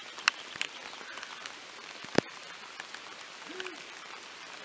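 Steady rain falling, an even hiss with scattered sharp drop ticks, one louder tick about two and a half seconds in.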